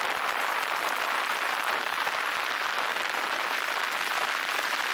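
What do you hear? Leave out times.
Steady rushing, crackling noise of a downhill ride: tyres rolling over the track and wind past the camera.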